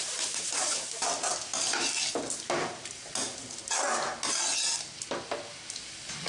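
A spatula scraping and tossing shredded cabbage around a metal kadai, with oil sizzling under it as the cabbage stir-fries with salt over a low flame. The scraping strokes come in irregular bunches and ease off near the end.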